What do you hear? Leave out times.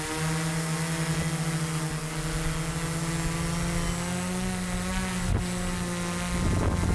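Quadcopter's electric motors and propellers humming steadily, the pitch shifting a few times as the motor speeds change.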